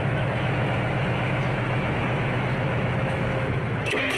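Caterpillar 3306 six-cylinder diesel being cranked over by its starter motor for its first start after an overhaul: a loud, steady, low churning. Near the end there are brief hissing bursts and the sound drops off.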